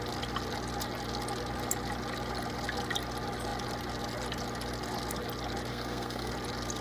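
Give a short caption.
Steady trickle of circulating aquarium water over a constant low hum, with scattered faint clicks.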